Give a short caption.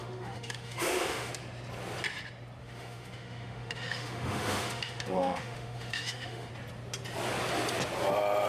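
Cutlery clinking and tapping against plates and bowls during a meal, many short irregular clinks over a steady low hum, with brief voices in the background.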